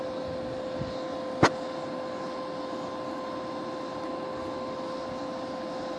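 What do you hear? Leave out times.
Hair dryer blowing air through a pipe into a homemade brick foundry furnace: a steady whine with a rushing hiss, running without a break.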